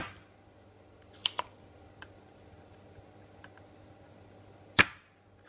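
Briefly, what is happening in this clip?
Spring-loaded vacuum desoldering pump (solder sucker) firing again and again: sharp snaps as the release button lets the plunger spring back, with quieter clicks of the plunger being pushed down and latched between shots. Each snap sucks molten solder out of a pad hole, clearing it.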